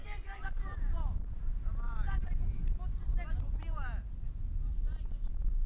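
Wind buffeting the microphone in a steady low rumble, with shouted calls from people on the football pitch that die away about four seconds in.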